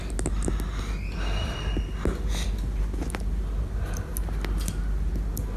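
Small plastic LEGO pieces clicking as they are handled and pressed together, a few light ticks and one sharp snap a little over two seconds in.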